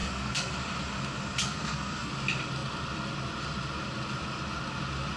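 Steady hum inside a commuter train car standing at a platform with its doors open, from the car's air conditioning and electrical equipment. Three sharp clicks come in the first two and a half seconds, about a second apart.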